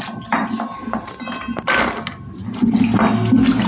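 Water sloshing and splashing in a metal bowl as chopped radish seed pods are rubbed and washed by hand, in irregular wet crackles and splashes.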